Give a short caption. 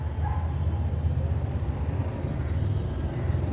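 A dog barking several times in the background over a steady low rumble.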